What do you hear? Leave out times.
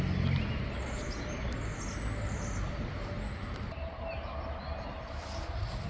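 Outdoor background sound.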